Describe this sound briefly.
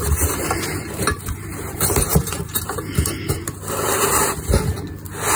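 Cardboard and foam packing rustling and scraping, with irregular small knocks and clicks, as a metal stove fan is worked out of its box.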